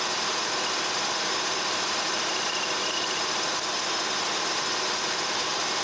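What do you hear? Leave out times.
Colchester Triumph 2000 geared-head lathe running at a steady speed, a loud even mechanical whirr with several steady whining tones from its headstock gearing.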